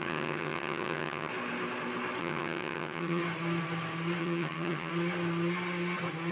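Electric blender motor switched on and running steadily, grinding soaked moong dal into a smooth batter in its jar. Its hum strengthens about three and a half seconds in.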